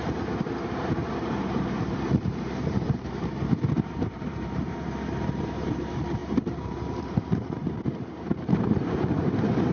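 An open-topped Jeep Willys driving at road speed on asphalt: the engine running steadily under the rumble of the tyres, with wind buffeting the microphone.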